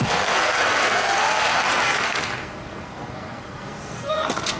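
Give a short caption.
Tennis ball being struck by rackets and bouncing on a hard court during rallies, a steady run of sharp knocks.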